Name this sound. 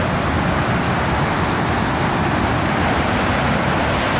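river rapids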